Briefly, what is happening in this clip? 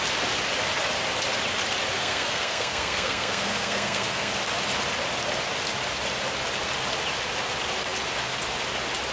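Steady outdoor hiss, even and unbroken.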